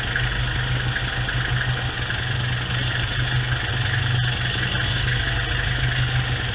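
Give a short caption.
Kubota tractor's diesel engine running steadily as the front loader is operated, getting gradually louder.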